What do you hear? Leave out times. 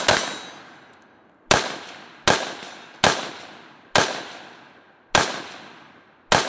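A Galil ACE 5.56 rifle firing steel-cased ammunition.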